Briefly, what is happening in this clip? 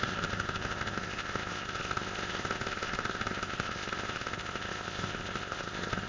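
PM Research No. 3 flame licker (vacuum) engine taking off after a flick of the flywheel.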